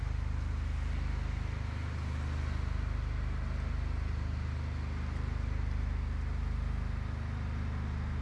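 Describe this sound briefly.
An engine running steadily: a low, even drone with a faint hiss above it.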